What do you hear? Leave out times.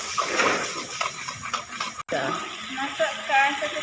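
Chili sauce sizzling and bubbling in a hot wok as water is poured in, while a metal spatula stirs it, scraping and tapping against the wok.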